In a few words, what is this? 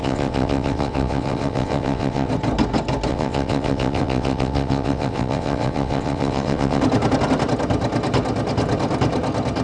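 embroidery machine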